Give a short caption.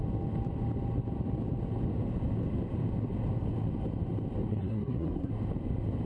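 Honda CB1300 Super Bol d'Or's inline-four engine running at a steady expressway cruise, mixed with a constant rush of wind and road noise.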